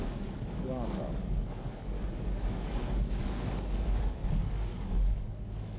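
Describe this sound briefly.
Hurricane-force cyclone wind and driving rain heard from inside a car: a loud, deep rumble that swells and eases in gusts without letting up.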